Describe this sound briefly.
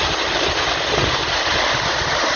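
Steady rushing of a waterfall, with wind buffeting the microphone in uneven low gusts.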